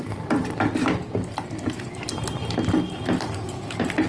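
Wooden spatula knocking and scraping against a stainless steel pot, several irregular clacks a second, while stirring a thick onion-yogurt masala paste as it sautés.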